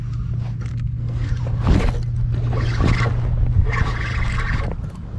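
Close handling noise as a hand works fishing tackle right by the camera: one sharp knock about one and a half seconds in, then softer rustling and swishing, over a low steady hum.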